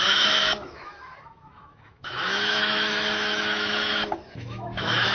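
Kawasaki HPW 220 electric pressure washer spraying through a foam-bottle gun in three bursts, its motor and pump humming steadily during each burst and falling quiet for about a second and a half between the first two. With soap being drawn in, the pump's water intake is running short.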